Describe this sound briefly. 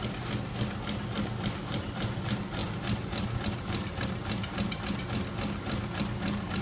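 Small 24 V DC electric motor running with a steady hum and a faint high whine as it drives a magnet-coupled flywheel and crankshaft rig through rubber bands.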